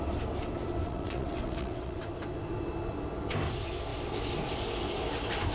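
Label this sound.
pressure washer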